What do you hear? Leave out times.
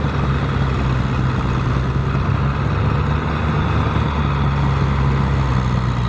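Diesel tractor engine running steadily under load while the tractor drives a rear rotary tiller through a wet rice paddy. The engine pitch steps up and down a few times.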